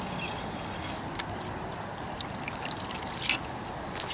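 A few sharp clicks and taps from a fishing rod and reel being worked on a kayak to pull a snagged lure free, over a steady hiss.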